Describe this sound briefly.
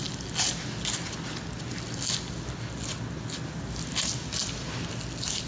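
Boning knife slicing through the fat and membrane of a Wagyu beef outer plate.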